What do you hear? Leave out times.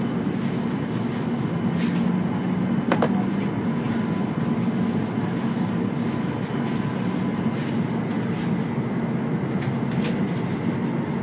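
Steady cabin rumble inside an E2-series Shinkansen car as it starts to move off.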